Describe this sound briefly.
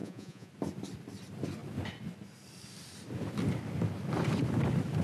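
Marker pen writing on a whiteboard.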